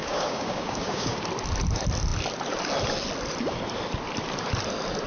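River water running steadily, with low bumps of wind buffeting the microphone about one and a half seconds in.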